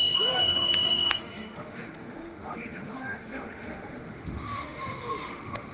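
A loud, high-pitched time signal sounds once for about a second and a half, ending the wrestling period as the clock runs out. Then the gym is full of voices.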